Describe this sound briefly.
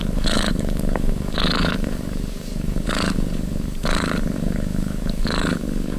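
A domestic cat purring steadily and closely.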